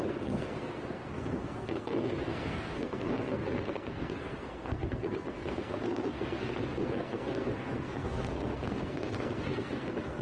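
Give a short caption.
Aerial fireworks shells bursting in a dense, continuous barrage of bangs and crackling.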